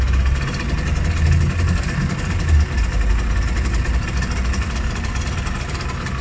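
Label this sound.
motorcycle engine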